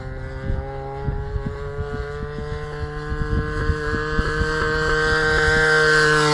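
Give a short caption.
Single-cylinder two-stroke RCGF 26cc gas engine of a Sea Fury RC model airplane running steadily in flight overhead. Its pitch slides down and back up several times as the plane passes and turns.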